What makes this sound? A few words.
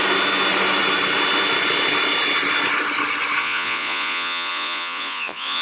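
cordless drill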